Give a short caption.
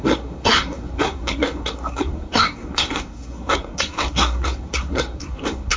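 Close-up chewing with many small wet clicks.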